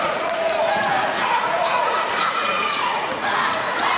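A basketball dribbled on a hardwood gym floor, with short high sneaker squeaks and background voices from players and crowd echoing in the gym.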